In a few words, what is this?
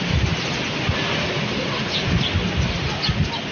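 wind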